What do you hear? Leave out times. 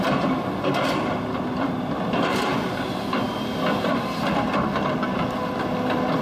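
Log loader's diesel engine running steadily under load as its grapple handles logs.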